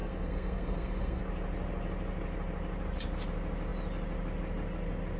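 Cabin sound of a Nova Bus LFS underway: its Cummins ISL inline-six diesel running at a steady speed under a low road rumble, with a couple of brief rattling clicks about three and a half seconds in.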